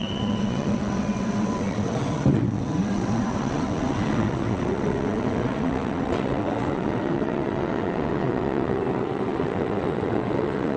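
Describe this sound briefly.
Budd R32 subway train running along the station platform: steady wheel-and-motor running noise.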